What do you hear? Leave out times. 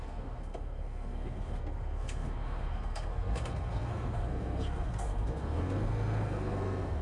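Air-cooled flat-four engine of a 1970 Volkswagen Type 2 van running, heard from inside the cab as a steady low hum.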